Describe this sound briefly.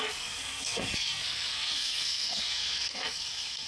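Grated coconut cooking in brown sugar syrup for bukayo, sizzling steadily in a wok while a spatula stirs and scrapes it, with scattered short clicks of the spatula striking the pan. The mixture is browning but not yet dried out.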